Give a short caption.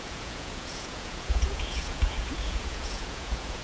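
Steady hiss of background noise.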